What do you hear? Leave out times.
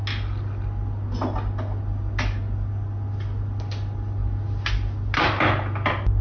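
Glass spice jars being taken from a kitchen drawer and handled: scattered light clinks and knocks.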